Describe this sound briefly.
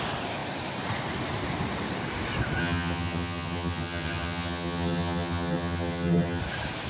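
Steady surf and wind noise on an open beach.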